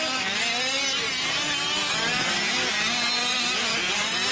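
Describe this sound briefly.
Several 5th-scale gas RC off-road trucks racing, their small two-stroke engines overlapping as they rev up and drop off again and again.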